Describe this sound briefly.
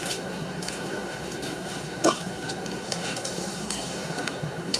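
Wire whisk stirring instant mashed potatoes with butter in a mixing bowl.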